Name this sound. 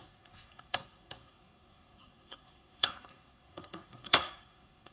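stamping platform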